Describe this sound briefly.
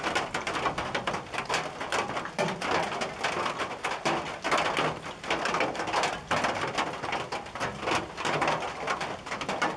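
Rain pattering on a tin roof: a dense, steady clatter of drops.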